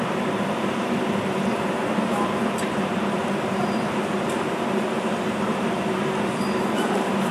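Steady low hum over constant background noise, with a few faint short high chirps now and then.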